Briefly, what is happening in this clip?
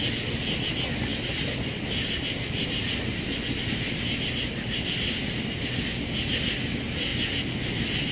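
Wood fire burning and crackling inside a titanium tent stove.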